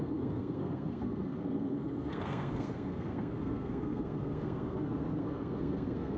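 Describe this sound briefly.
Small motorized railcart running along rails with a steady engine and wheel noise.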